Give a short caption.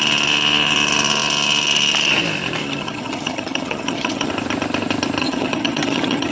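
A radio-controlled model airplane engine runs at high revs with a high-pitched whine.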